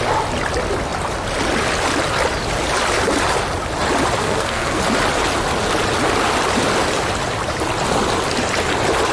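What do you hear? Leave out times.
Soft, steady sound of a flowing stream, water rushing gently, used as a sleep ambience bed.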